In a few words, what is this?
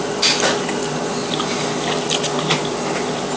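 child chewing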